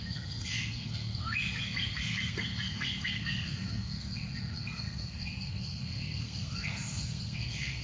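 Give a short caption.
Birds chirping and trilling again and again, with short rapid trills and quick rising calls, over a steady high-pitched whine and a low steady rumble.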